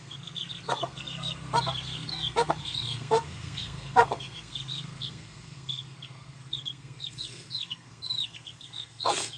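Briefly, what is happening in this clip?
A flock of young chicks peeping continuously in quick, high, falling notes, over a steady run of short, lower clucks from a hen.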